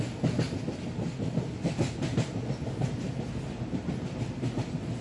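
Freight train of covered goods wagons rolling past: a steady heavy rumble, with the wheels clattering in quick irregular clicks over the rail joints.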